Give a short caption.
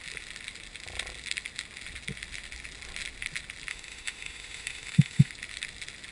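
Underwater reef ambience heard through a GoPro's housing: a faint steady crackle and hiss with scattered clicks. A few sharper knocks stand out.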